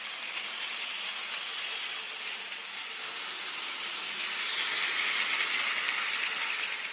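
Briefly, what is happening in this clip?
Battery-powered Plarail toy train, a Tobu 100 series Spacia model, running on plastic track: its small motor and gearbox whirring with the wheels rattling along the rails.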